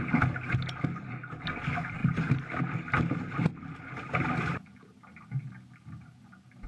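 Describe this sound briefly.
Wet domestic cat meowing and yowling in protest at its bath, mixed with splashing water.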